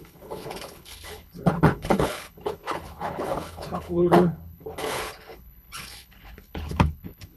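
Soft plastic trading-card sleeves being handled as a card is sleeved: irregular rustling, rubbing and small squeaks of plastic.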